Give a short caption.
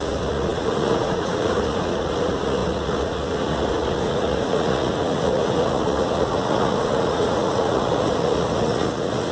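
Steady motor hum under a constant hiss of air and water, from the aquariums' air pumps and filtration running.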